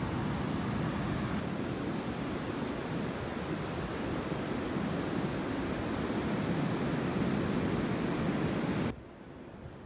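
Steady rush of ocean surf on a beach. It cuts off abruptly near the end to a much quieter outdoor background.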